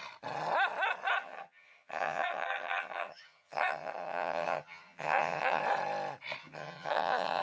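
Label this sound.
dog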